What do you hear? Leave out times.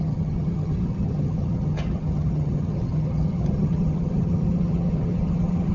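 Boeing 717's Rolls-Royce BR715 turbofan engines running at taxi power, heard from inside the cabin.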